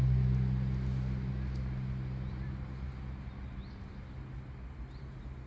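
A vehicle's engine humming at a steady pitch and fading away as it recedes, with a few faint bird chirps near the end.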